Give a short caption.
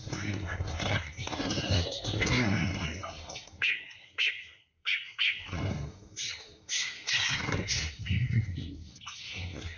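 Small birds, bulbuls and sparrows, chirping and squawking over one another in short sharp calls, with wingbeats as birds flutter in and out.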